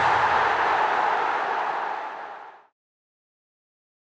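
A steady rushing noise, with no tune or pitch, that fades over the last second and cuts to silence just under three seconds in.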